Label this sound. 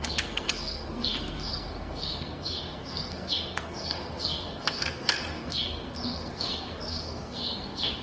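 bird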